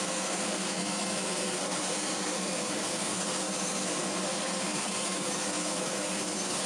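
Diedrich IR-5 coffee roaster's cooling tray running: the cooling fan draws air through the freshly roasted beans while the stirring arms sweep them round, giving a steady hiss with a faint hum.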